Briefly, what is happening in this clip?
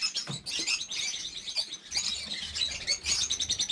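A flock of lovebirds chattering in an aviary, a dense, continuous mass of high-pitched chirps and squawks.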